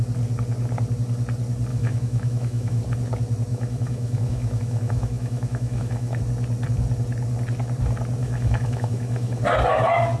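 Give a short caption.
A dog barking a few times.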